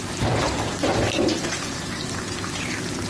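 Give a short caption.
Eggs, onion, tomato and capsicum frying in oil in a frying pan, a steady sizzle with scattered crackles. A few short louder bursts and clicks come as more eggs are cracked into the hot pan.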